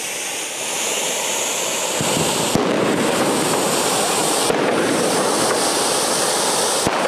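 Ground fountain firework spraying sparks with a steady, dense hiss that shifts in tone a few times, with a few sharp pops. It grows louder and fuller near the end.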